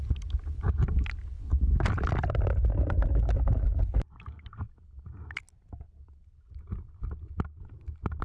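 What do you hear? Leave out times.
Underwater noise through a submerged camera.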